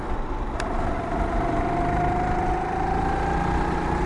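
270 cc four-stroke rental kart engine running under throttle, its pitch rising slowly as the kart gathers speed, over a heavy low rumble. A single sharp click about a second in.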